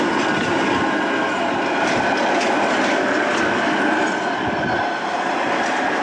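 London Underground Jubilee line tube train (1996 stock) running past at speed, its wheels clattering over rail joints with a steady high whine over the rumble.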